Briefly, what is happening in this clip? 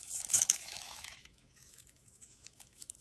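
Snap-off utility knife blade cutting into a bar of soap: crisp scraping and crackling as it slices small cubes and scrapes off crumbly shavings.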